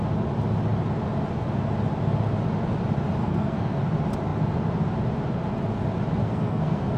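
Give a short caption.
Steady road and engine drone inside a car cruising at motorway speed.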